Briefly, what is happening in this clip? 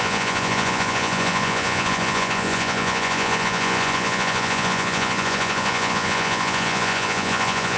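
Hyd-Mech S-20A horizontal band saw running, its blade cutting down through a bundle of metal tubes.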